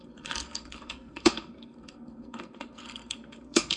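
Ice cubes set one by one into the cooling bowl on top of a homemade stovetop rose-water still, clicking and knocking against it. The two sharpest knocks come about one and a half seconds in and near the end, over a steady low hum.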